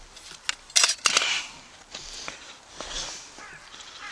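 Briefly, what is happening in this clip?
Handling noise while a hooked trout is played on a rod and landing net: irregular bursts of rustling and a few sharp clicks.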